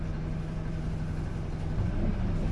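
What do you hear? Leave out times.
Steady low engine and drivetrain hum of a single-deck bus, heard from inside the passenger cabin.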